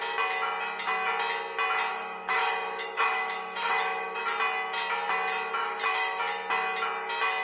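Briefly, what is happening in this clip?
A peal on all four church bells, pitched E, B-flat, A-flat and G-flat.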